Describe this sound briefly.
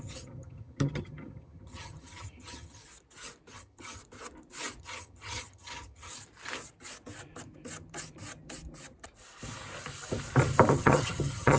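A hand tool working an old wooden board in repeated back-and-forth strokes, rubbing and rasping.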